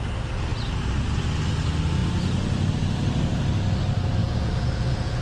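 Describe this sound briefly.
Road traffic on a town street.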